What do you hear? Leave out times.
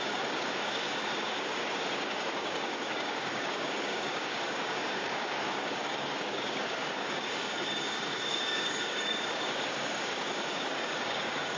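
MH-47G Chinook running on the ground with both rotors turning: the steady rush of the blades with a high, constant turbine whine over it. Its engines are kept running while it is hot-refueled.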